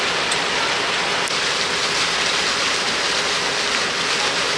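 Steady rushing of water along the hull of a passenger launch moving at speed.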